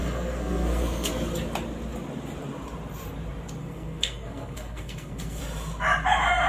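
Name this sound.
rooster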